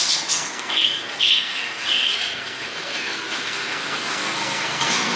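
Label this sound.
street ambience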